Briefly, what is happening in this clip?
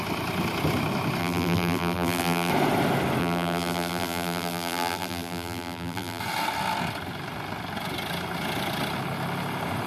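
Sonalika DI 745 tractor's diesel engine running under heavy load while dragging a tine cultivator through dry soil. The load is enough to lift the front wheels off the ground.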